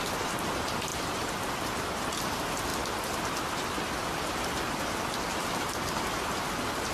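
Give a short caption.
Steady rain falling: an even hiss with many small, crisp drop ticks scattered through it.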